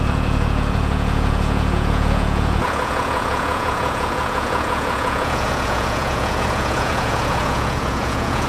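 Four-wheel-drive tour bus's engine idling: a steady low hum whose tone shifts about two and a half seconds in.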